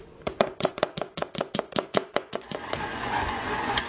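Rapid, even knocking, about six knocks a second, as flour is tipped into the bowl of a stand mixer. From about three seconds in, the mixer's motor runs steadily, beating the flour into the cookie dough.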